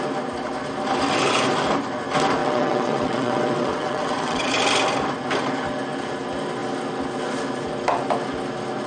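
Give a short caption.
Drill press motor running steadily while its bit is plunged into a wooden 4x4 block to cut shallow cupped holes.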